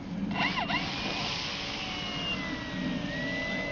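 Whine and rush of an RC jet's electric ducted fans (a 90 mm main fan and an 80 mm nacelle fan) as it flies by. The sound swells about a second in, and its whine glides down in pitch before holding steady.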